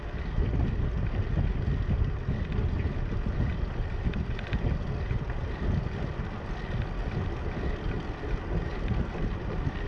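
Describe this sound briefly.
Wind buffeting the microphone of a camera on a moving bicycle, a steady gusty rumble, with the bike's tyres rolling over the concrete deck beneath it.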